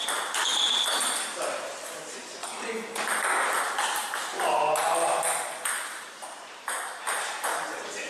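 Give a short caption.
Table tennis ball clicking off bats and table in repeated rallies, with people's voices in between.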